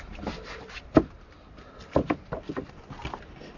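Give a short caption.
Footsteps of a hiker walking along a trail: irregular scuffs and knocks.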